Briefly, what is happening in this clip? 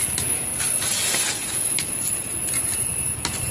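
A curved blade nicking into tree bark: about six sharp, short clicks at irregular intervals over a faint steady hiss.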